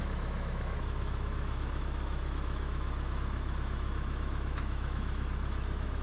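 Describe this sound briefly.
Kubota loader tractor's diesel engine idling steadily.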